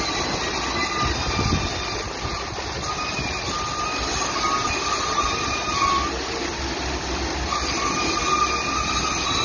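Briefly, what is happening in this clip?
Kärcher gantry truck wash running, its rotating brushes scrubbing a truck cab with water spraying. There is a steady mechanical rumble, with a faint machine whine that comes and goes.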